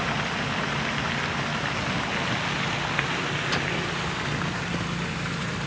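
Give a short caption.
Steady background hiss with a faint low hum, broken by a few sharp isolated clicks scattered through it.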